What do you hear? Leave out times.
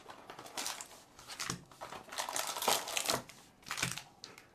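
Packaging of a trading-card box being torn open and crinkled by hand, in irregular bursts with short pauses and a few sharp clicks.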